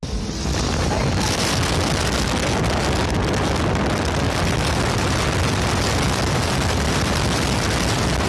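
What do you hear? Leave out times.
Wind rushing over a phone's microphone in an open-top Mercedes-Benz SLK 350 at highway speed, with road and engine hum beneath.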